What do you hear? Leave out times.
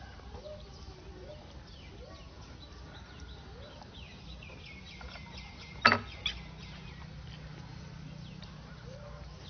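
Chickens calling in the yard, a rooster crowing among hens clucking.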